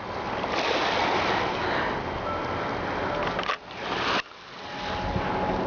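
Lake breeze blowing on the microphone with gentle lake waves lapping at the shore: a steady rush that drops away briefly twice in the second half.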